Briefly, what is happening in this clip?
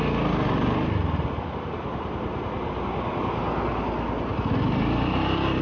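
Motorcycle engine picking up speed and easing off a few times while riding through slow traffic.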